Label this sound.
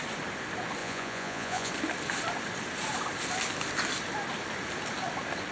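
wild turkey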